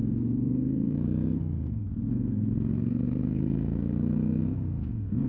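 Honda Shadow Spirit 750's V-twin engine accelerating, heard from the bike. Its note climbs, falls at an upshift about one and a half seconds in, climbs again, and falls at a second upshift near the end before holding steady.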